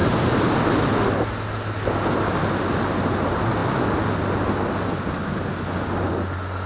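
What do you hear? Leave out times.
Motorcycle engine running at a steady cruise, heard from the bike itself, under a constant rush of wind and road noise.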